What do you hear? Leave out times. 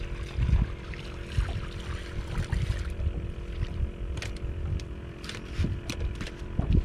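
A small speckled trout being reeled in on a spinning rod and splashing at the surface beside a boat, over a steady low hum from the boat and a fluctuating low rumble.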